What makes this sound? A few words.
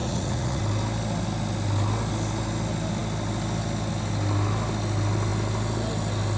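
diesel engine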